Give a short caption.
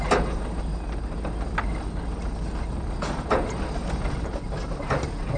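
Vehicle driving slowly over a grass pasture, heard from inside the cabin: a steady low engine rumble with scattered knocks and rattles.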